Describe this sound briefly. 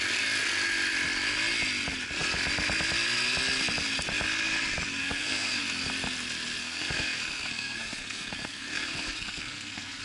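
Yamaha TT-R125 dirt bike's single-cylinder four-stroke engine running under way, heard from the rider's seat, its pitch rising and falling as the throttle is worked.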